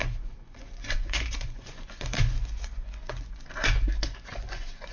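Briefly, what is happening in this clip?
Clear plastic shrink-wrap being torn and crinkled off a 2014-15 Upper Deck Premier hockey card box, in irregular crackles and rips.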